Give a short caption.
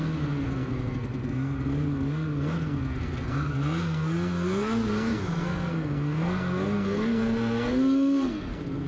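Snowmobile engine running at trail speed.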